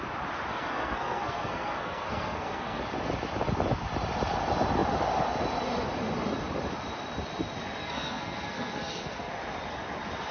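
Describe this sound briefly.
Jet engine noise from a business jet rolling out along the runway after landing.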